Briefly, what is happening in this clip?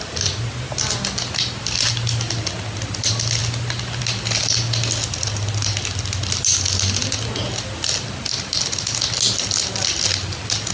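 Plastic Rubik's cube being turned by hand during a solve: faint clicking and rattling of the turning layers in irregular flurries, with short pauses between runs of moves.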